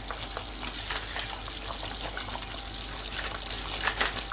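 Pot of kadhi simmering on the stove after its tadka: a steady low hiss with scattered small pops and ticks, a few louder ones about four seconds in.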